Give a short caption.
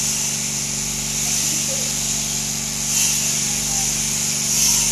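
Electric sheep-shearing machines running steadily.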